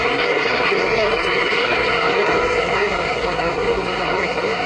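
Steady static hiss with a low hum underneath, from a Voyager VR9000 CB radio's speaker as its receiver is tuned through empty frequencies just above the 11-meter band.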